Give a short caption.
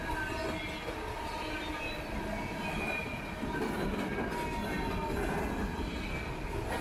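Freight train of hopper cars rolling past close by: a steady rumble of steel wheels on rail, with short clicks as the wheels cross rail joints and several steady high-pitched wheel-squeal tones over the top.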